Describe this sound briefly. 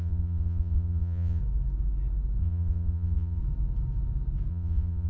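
Passenger train running at steady speed, heard from on board: a constant low rumble with a few faint steady hum tones over it and occasional light clicks.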